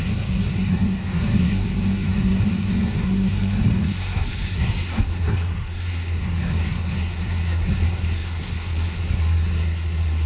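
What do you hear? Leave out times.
Motorboat running at speed: a steady low engine drone with water rushing and splashing against the hull, heard close from the bow of a 1989 Seaswirl Tahoe.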